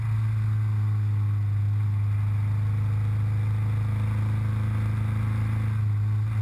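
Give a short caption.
Motorcycle engine heard from on board, running steadily at road speed with wind noise over the microphone.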